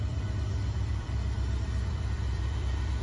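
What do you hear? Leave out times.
Union Pacific diesel-electric locomotives passing close by, their engines running with a loud, steady low rumble.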